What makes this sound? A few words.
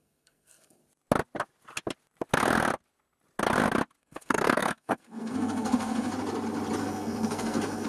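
drill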